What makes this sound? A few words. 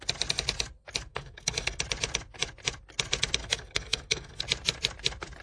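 typewriter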